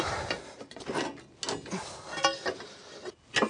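Steel pry bar levering an excavator's idler and track adjuster assembly out of the track frame: irregular metal-on-metal scrapes and clanks, several with a brief ring.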